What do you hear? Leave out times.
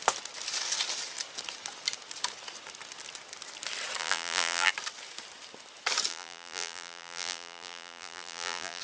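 Dry twigs and sticks snapping and crackling with rustling debris as a small wood fire is fed and stoked, in irregular sharp cracks.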